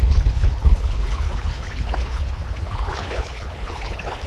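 Wind rumbling on the microphone over light splashing and sloshing of water around legs wading through shallow sea water.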